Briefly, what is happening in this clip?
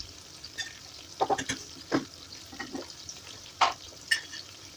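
Chicken wings shallow-frying in hot oil in a pan: a steady sizzle broken by many irregular sharp pops and crackles of spattering oil.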